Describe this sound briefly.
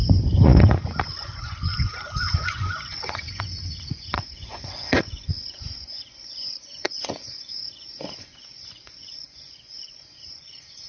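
Insects chirring in a steady, pulsing high drone throughout.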